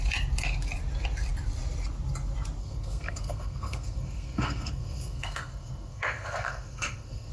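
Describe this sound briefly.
Green slime being squeezed and poured out of a thin plastic tub.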